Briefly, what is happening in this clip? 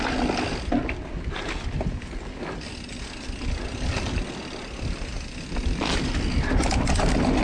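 Mountain bike rolling down a dirt trail: wind buffeting the microphone and tyres rumbling on the dirt, with a few sharp knocks and rattles from the bike.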